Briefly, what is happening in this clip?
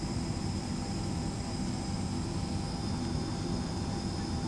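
Steady cabin noise inside a Boeing 767-300ER on the ground.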